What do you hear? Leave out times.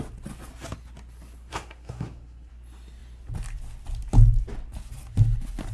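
Cardboard shipping case being cut and torn open by hand.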